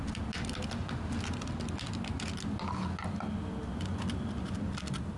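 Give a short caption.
Scattered light clicks and clatter of a metal spoon and black plastic bento trays being handled on a table, over a steady low hum.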